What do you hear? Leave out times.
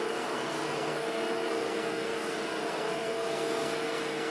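Gondola lift station machinery running: a steady mechanical hum and whine, with several held tones, as the haul rope runs over the station's sheave wheels.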